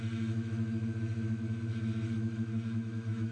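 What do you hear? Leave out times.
Quadcopter's electric motors and propellers humming at a steady, even pitch while it hovers, heard from the camera carried on the drone.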